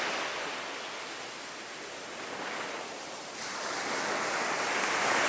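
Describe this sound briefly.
North Sea surf breaking on a sandy beach.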